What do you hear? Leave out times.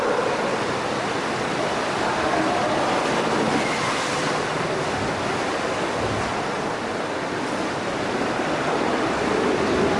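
Steady rush of running water echoing in an indoor swimming pool hall, with water gushing out of a water-slide tube into its splash pool.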